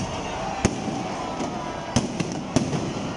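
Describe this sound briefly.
Aerial firework shells bursting: a handful of sharp bangs.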